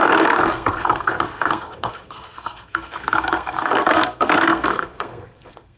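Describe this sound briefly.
A plastic straw stirring eggnog in a plastic cup, scraping and clicking against the cup. The stirring comes in two spells.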